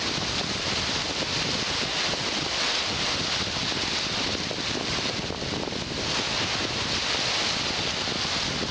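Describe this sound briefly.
Small sea waves breaking and washing over shoreline rocks in a steady, unbroken wash, mixed with wind rumbling on the microphone.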